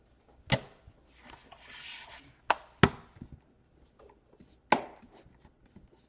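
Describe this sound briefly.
A laptop's bottom cover being pressed and snapped into place, giving a run of sharp clicks and knocks as its clips seat.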